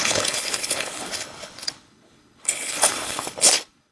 Measuring tape - pulling out and retracting.